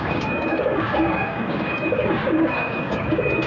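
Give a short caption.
Domestic pigeons cooing, a run of repeated low coos.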